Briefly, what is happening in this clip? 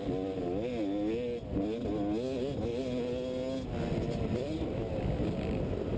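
Yamaha YZ250 two-stroke motocross bike engine under hard riding, its pitch repeatedly rising and dropping through throttle and gear changes.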